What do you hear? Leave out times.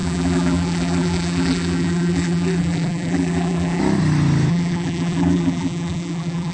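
Riding lawn mower's small engine running at high revs.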